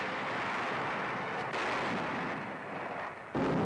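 Artillery fire and shell explosions on an old wartime newsreel soundtrack: a dense roar that sets in suddenly, eases a little, and a second blast hits shortly before the end.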